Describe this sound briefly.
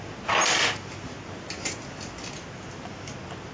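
Small metal parts of a model steam engine's brass eccentric and its strap clicking and clinking as they are handled and fitted together by hand.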